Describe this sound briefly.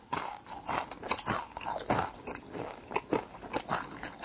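Close-miked crunching and chewing of deep-fried crab, the fried shell cracking between the teeth in quick, irregular crunches.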